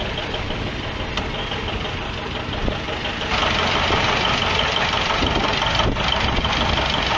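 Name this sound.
tractor engine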